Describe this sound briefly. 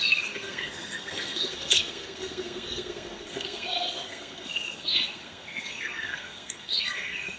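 Small birds chirping and calling in the trees: many short chirps.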